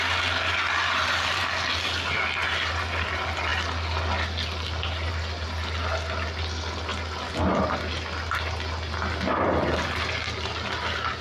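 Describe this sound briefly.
Matoke and beef sauce sizzling in a non-stick pot.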